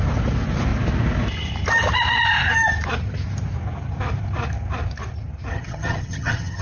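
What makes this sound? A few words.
rooster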